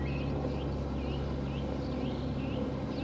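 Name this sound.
engine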